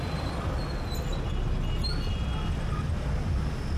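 Dense street traffic of motorbikes, auto-rickshaws and cars heard from a moving scooter: a steady low rumble of engines and road noise, with a few brief high-pitched squeals.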